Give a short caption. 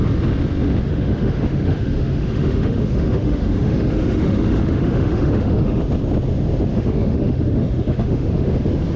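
Motorcycle riding at speed, heard through a bike-mounted camera microphone.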